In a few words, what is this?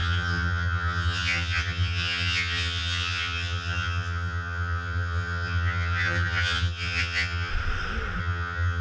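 go-kart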